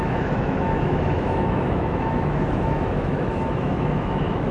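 Steady low engine rumble from a boat on the water, with a faint steady whine running through it.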